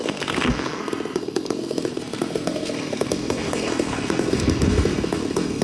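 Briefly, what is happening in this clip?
Chainsaw dropping off the throttle to idle.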